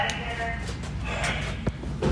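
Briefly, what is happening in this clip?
Scattered metallic clicks and knocks of hydraulic fittings and tools being handled while the hoses are connected to a hydraulic axle-bending rig, over a steady low shop hum.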